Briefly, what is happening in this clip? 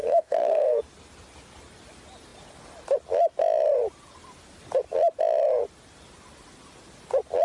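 Spotted dove cooing.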